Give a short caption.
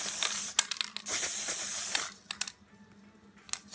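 Aerosol spray-paint can hissing in bursts.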